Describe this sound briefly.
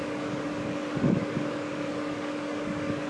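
American Signal T-128 outdoor warning siren winding down.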